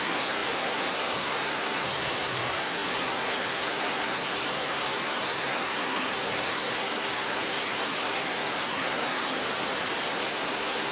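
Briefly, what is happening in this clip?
Steady rain falling in a forest, an even, dense hiss of drops.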